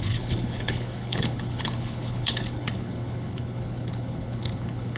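Scattered small clicks and rustles of a plastic zip tie and wires being handled and threaded against a circuit board, over a steady low hum.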